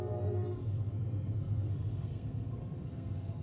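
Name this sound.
freight train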